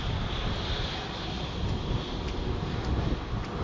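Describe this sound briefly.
Wind buffeting the microphone in a gusting low rumble, with scattered sharp splashes of footsteps through shallow floodwater.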